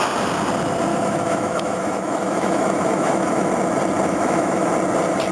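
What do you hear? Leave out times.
Diesel locomotive engine idling, a steady hum with several even tones.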